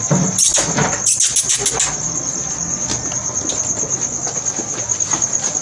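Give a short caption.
Crickets chirping in a steady, high, rapidly pulsing trill.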